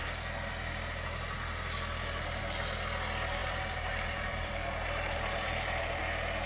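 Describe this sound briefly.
New Holland 3630 Special Edition tractor's diesel engine running steadily while it pulls a Jagatjit super seeder across the field.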